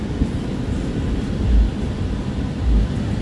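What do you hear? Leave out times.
Road and engine rumble heard inside a moving car's cabin: a steady low rumble with a few brief, dull low thumps.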